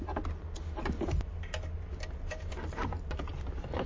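Plastic wiring-harness plugs clicking and wires rattling as connectors are pushed into the back of a car stereo head unit and the unit is handled, a run of small sharp clicks over a steady low hum.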